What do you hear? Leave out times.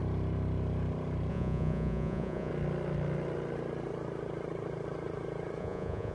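A vehicle engine running steadily.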